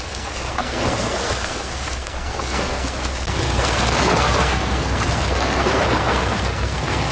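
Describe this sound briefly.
Ocean surf: waves breaking and washing up a beach over a steady low rumble, swelling in several louder surges.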